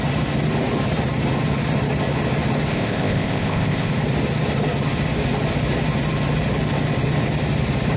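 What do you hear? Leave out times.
Small engine running steadily, driving a dry coffee huller and its blower fan while the machine hulls dried coffee into green beans.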